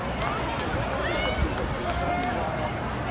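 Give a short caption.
Indistinct chatter of spectators in stadium stands, several voices talking at once with no clear words.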